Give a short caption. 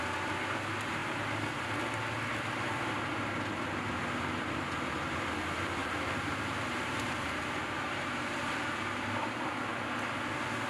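Peterson 1700D horizontal grinder running steadily under load, grinding waste wood, with the low drone of its engine under a dense grinding noise.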